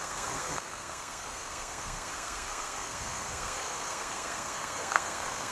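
Steady outdoor background hiss with no distinct events, and a single faint click about five seconds in.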